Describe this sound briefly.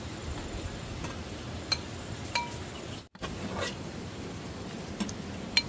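Metal utensils clinking and scraping against pots or dishes: scattered single clinks.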